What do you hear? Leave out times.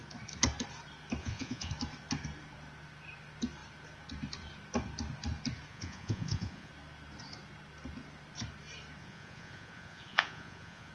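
Typing on a computer keyboard.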